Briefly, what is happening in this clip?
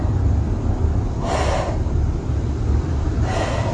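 A woman breathing hard through an exercise.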